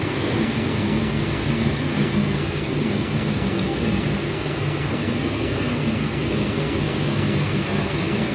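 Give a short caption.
A steady mechanical drone of a running machine.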